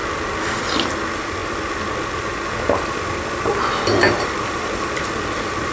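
A person sipping from a ceramic mug, then small knocks about two and a half and three and a half seconds in as the mug is handled and set down, over a steady low room hiss.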